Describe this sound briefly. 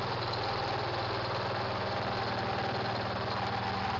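The engine of a 1969 Allis-Chalmers B212 garden tractor running loud and steady under load, driving a Simplicity snowblower that is throwing snow, with a constant higher hum over the engine note.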